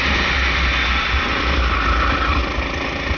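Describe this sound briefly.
Kart engine at full throttle, heard onboard. Its pitch climbs slowly along the straights and drops each time the throttle is lifted for a corner, several times over.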